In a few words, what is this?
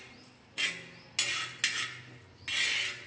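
spoon on griddle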